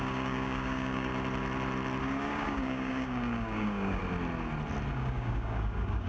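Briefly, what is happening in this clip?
Honda ATV engine running under way, loud and close.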